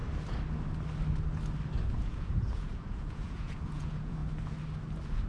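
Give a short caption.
Outdoor background noise while walking: a steady low hum and rumble that fades in and out.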